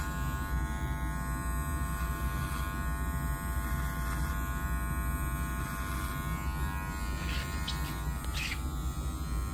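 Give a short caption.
Cordless Wahl Magic Clip hair clipper running with a steady buzz as it tapers the hair at the nape freehand.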